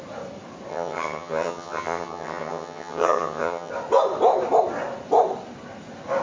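Shelter dogs barking in the kennels: fainter barks at first, then a run of loud, sharp barks from about two and a half seconds in.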